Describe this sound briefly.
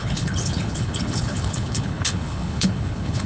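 Water poured from a plastic bottle into a small metal pan, with a few sharp clinks and knocks as the pan is handled, over a steady low rumble.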